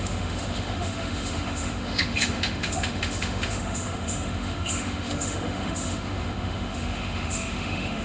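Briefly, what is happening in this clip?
Small birds chirping in short, high, rapidly repeated notes over a steady low hum.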